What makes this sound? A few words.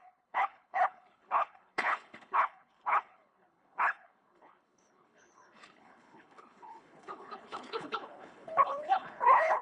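dog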